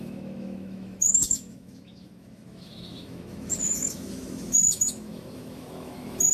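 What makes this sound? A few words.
hanging parrot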